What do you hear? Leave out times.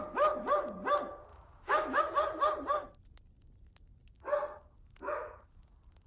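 A dog barking repeatedly: single barks and quick runs of several barks in a row, with short pauses between them.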